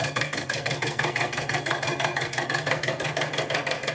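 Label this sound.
wood lathe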